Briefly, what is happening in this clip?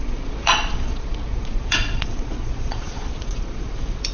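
Wooden chopsticks stirring and lifting sauce-coated instant noodles on a plate: soft wet squishing with scattered sharp clicks of the chopsticks, about ten in all.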